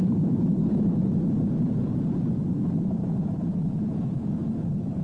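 Diesel-electric multiple unit running along the line, a steady low engine and wheel rumble that fades gradually as the train draws away.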